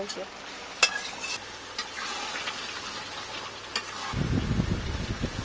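Food frying in a metal wok over a wood-fired clay stove. In the second half the wok is handled and lifted, with a loud uneven low rumble.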